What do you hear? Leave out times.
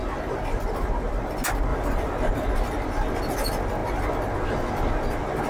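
Truck cab interior noise while driving: the engine and tyres make a steady low rumble.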